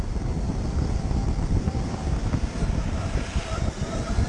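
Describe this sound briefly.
Go-kart running at speed on a track, heard from a camera mounted on the kart, with a heavy rumble and wind buffeting on the microphone; the motor's pitch rises and falls repeatedly through the lap.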